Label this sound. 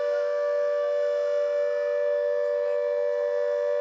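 fire siren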